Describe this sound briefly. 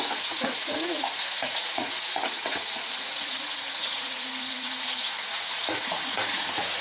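Onion, tomato, ginger and garlic masala paste sizzling as it is spooned into hot oil in a karahi: a steady frying hiss.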